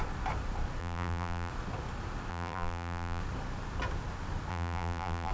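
Chef's knife chopping garlic cloves on a wooden cutting board: a quick run of sharp knocks at first, then scattered single knocks, and a few more close together near the end.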